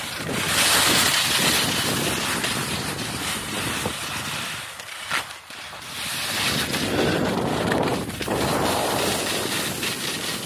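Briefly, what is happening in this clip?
Wind rushing and buffeting over the microphone of a skier's body-worn camera during a fast downhill run, mixed with the hiss of skis sliding on snow.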